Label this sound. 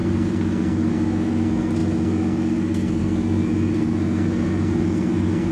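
boat engine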